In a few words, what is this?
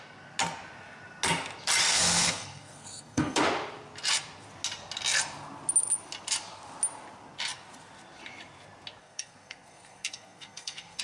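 impact driver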